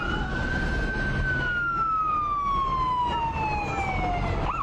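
Police siren wailing: one long wail that rises, holds, then slowly falls, followed near the end by a quick up-and-down yelp. A steady low rumble runs underneath.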